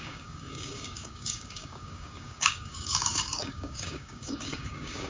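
Close-up chewing and crunching of a fried battered onion ring, faint and wet, with one sharp crunch about halfway through.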